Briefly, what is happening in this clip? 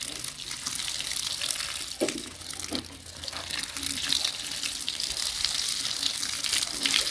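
Water spraying and splashing onto potted plants and soil as they are watered: a continuous hiss that swells and eases.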